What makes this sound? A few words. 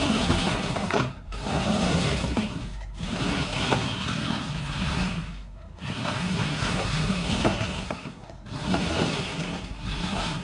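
RC car motor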